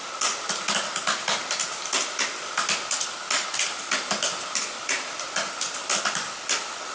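Typing on a laptop keyboard: irregular quick key clicks, several a second, with brief pauses between bursts of keystrokes.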